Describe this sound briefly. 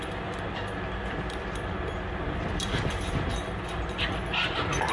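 Pug making noises as a pug-shaped ceramic mug is held up to its face.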